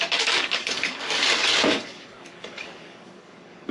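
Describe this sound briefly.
Plastic craft supplies clicking and clattering as they are picked up, handled and set down while being sorted.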